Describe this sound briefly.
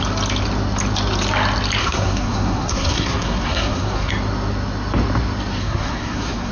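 Ice water poured from a glass bottle into a plastic tub over a freshly boiled chicken, splashing and trickling, with a few small clicks.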